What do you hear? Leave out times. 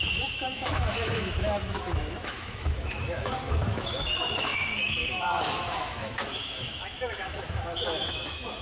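Badminton rackets hitting shuttlecocks in rallies on several courts, many sharp cracks in quick irregular succession, mixed with court shoes squeaking briefly on the wooden floor and footfalls thudding.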